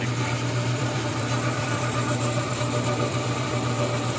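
Logan 922 metal lathe running steadily with a strong low hum, its tool turning a bar lubricated with lard-based cutting oil that is smoking at the cut.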